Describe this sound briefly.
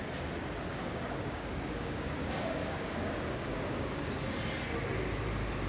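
Road traffic noise from slow-moving cars in a covered roadway: a steady rumble and hiss.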